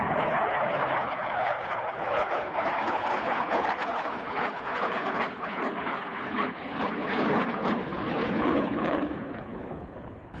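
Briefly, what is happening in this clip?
Fighter jet engine noise from a flying display, a loud rushing roar that swells and fades as the jet passes, broken by abrupt changes where the recording is cut.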